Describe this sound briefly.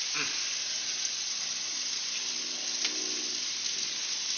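Chicken wings and fajita meat sizzling on the grates of a wood-and-charcoal-fired Santa Maria-style grill: a steady hiss.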